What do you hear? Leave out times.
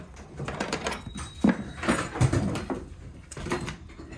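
Ratchet tie-down straps being released from a car inside an enclosed trailer: an irregular run of clicks, clanks and knocks from the ratchets and metal hooks.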